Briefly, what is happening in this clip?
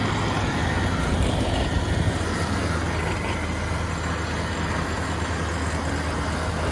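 A moving road vehicle.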